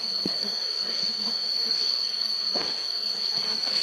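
Steady, high-pitched insect drone of a forest insect chorus, with a couple of soft thumps, the loudest about half a second in.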